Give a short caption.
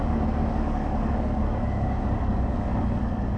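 BMW R 1200 GS Adventure's boxer-twin engine and wind noise on the move.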